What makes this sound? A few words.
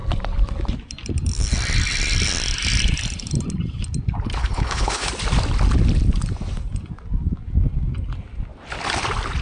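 fishing tackle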